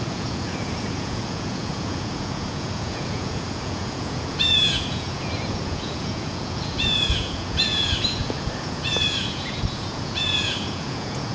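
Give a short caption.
Woodland birds chirping over a steady high hiss: short scattered chirps.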